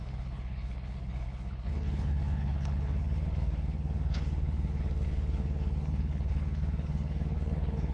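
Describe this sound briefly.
IHI 9VX-3 mini excavator's diesel engine running steadily while the machine works its arm, with a few light clanks.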